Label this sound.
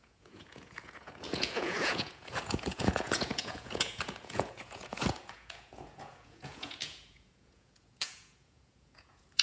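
plastic pouch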